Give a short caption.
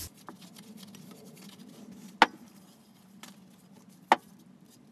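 Soft rubbing of a cloth or paper towel on the cast-iron body of a Stanley No. 8 jointer plane as it is wiped with oil, with a few clicks.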